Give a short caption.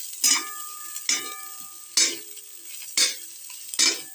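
Sliced onions frying in oil in a metal kadai, a steady sizzle while a metal ladle scrapes and taps the pan in irregular strokes; the onions are almost light brown.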